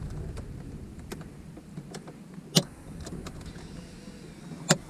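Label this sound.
outboard motor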